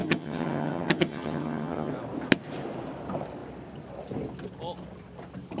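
Shotgun volley at a flock of incoming ducks: five shots in about two and a half seconds, two quick pairs and then a single, each echoing briefly.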